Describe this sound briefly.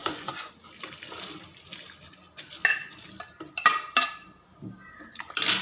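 A metal spoon scraping and clattering against cooking pots: fried basmati rice is scooped out of a pan into an aluminium pot of boiling water and stirred in, with irregular scrapes and knocks throughout.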